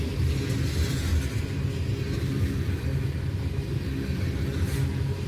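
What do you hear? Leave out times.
Loaded covered hopper cars of a freight train rolling past, their steel wheels rumbling steadily on the rails.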